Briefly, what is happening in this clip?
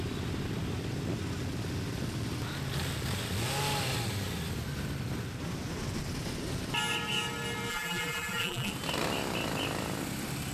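A column of motorcycles rumbling past at low speed, with engines revving up and down now and then.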